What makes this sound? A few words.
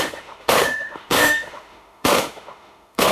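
shotgun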